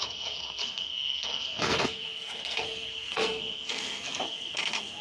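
Crickets chirring steadily at night, with two loud sharp knocks about two and three and a half seconds in and lighter clicks in between.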